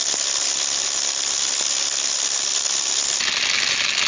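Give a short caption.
Parkside PASSK20 20V cordless impact wrench hammering steadily on a car wheel nut.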